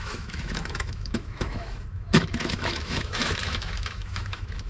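Cardboard box flaps and the plastic bag around a brake drum being handled: rustling and scraping with scattered clicks, and one sharp click about two and a half seconds in.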